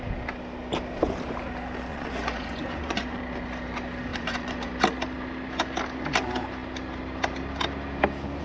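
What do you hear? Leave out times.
Scattered knocks and clicks of handling on and around a jet ski moored at a dock, over a steady low motor hum.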